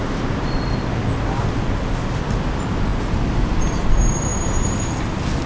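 Steady road traffic noise from cars and motorbikes passing on a city street, swelling briefly about four seconds in, with a short high whine at the same moment.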